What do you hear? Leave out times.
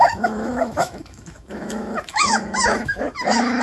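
Young standard poodle puppies squealing and whining in repeated bursts as they jostle under their mother to nurse.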